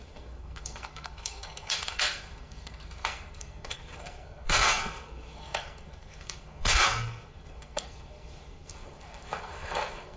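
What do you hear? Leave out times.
Plastic toy guns being handled: a run of sharp clicks and snaps.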